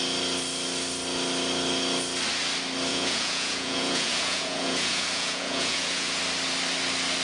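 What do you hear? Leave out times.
Car wash pressure-washer wand spraying a high-pressure jet.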